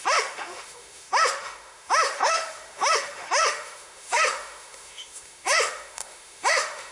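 A Belgian Malinois barking: about nine sharp, loud barks in an irregular rhythm, each dropping in pitch, with a single sharp click between two of them.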